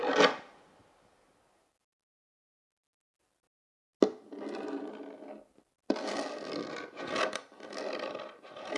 Scratching and Clawing
Scratching a wooden surface
wooden, Scratching, tap, tapping, clawing, knock